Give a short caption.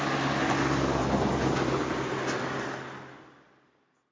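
A motor vehicle's engine with a steady low hum.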